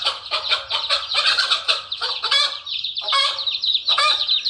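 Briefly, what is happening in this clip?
Domestic chicks peeping continuously in a high, dense chorus, with a mother hen's loud repeated clucks over it as she faces a cobra to shield her brood.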